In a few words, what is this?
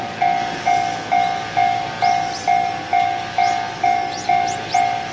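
level crossing bell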